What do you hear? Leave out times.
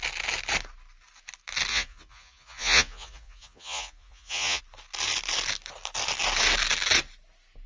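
Round Velcro hook-and-loop patches being peeled off a board one after another.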